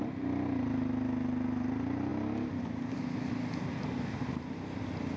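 Honda Transalp motorcycle engine running under way, its note fairly steady with a small shift in pitch a couple of seconds in, over wind and road noise.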